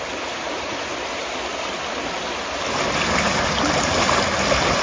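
Shallow river water flowing and rushing over its bed, a steady watery hiss that grows louder about three seconds in.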